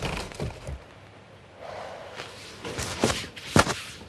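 A person's soft breathy exhale among small movement noises, with one sharp click near the end that is the loudest sound.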